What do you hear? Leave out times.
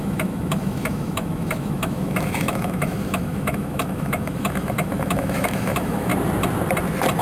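Steady drone of a car's engine and tyres heard from inside the cabin.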